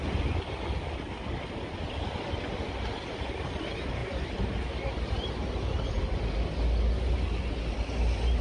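Wind buffeting the microphone over the steady hum of city road traffic, the wind rumble growing stronger about six and a half seconds in. A few short high chirps sound now and then.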